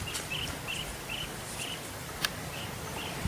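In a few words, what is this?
animal call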